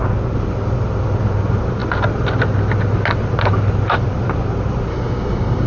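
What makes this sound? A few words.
fishing tackle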